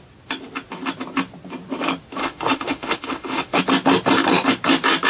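A nut spun by hand down a threaded bolt: a quick run of short rasping scrapes, several a second, louder over the last couple of seconds.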